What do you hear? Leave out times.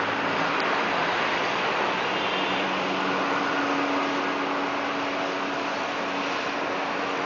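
Distant city traffic: a steady wash of engines and tyres from the streets below.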